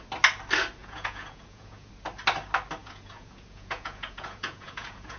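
Irregular clicks and light knocks of hard plastic as the battery compartment of a plastic toy house is worked open with a small screwdriver, with short quieter pauses between them.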